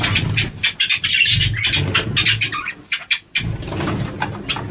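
Doves cooing, mixed with many short clicks and rustles.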